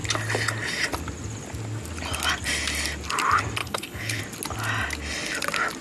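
A ladle stirring and scooping soup in a clay pot: soft, faint liquid sloshing with scattered light clicks and knocks of the ladle against the pot and the mushrooms.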